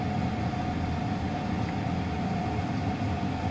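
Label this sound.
machine hum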